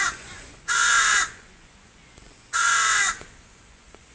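A crow cawing three times, harsh calls each about half a second long that fall slightly in pitch.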